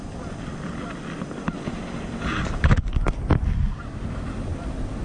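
Wind buffeting the microphone, with a quick run of three or four sharp knocks a little past halfway.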